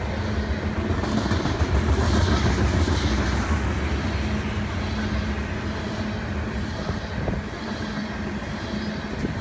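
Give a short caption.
Loaded ethanol tank cars of a freight train rolling past: steady rumble of steel wheels on the rails with a clickety-clack over the rail joints.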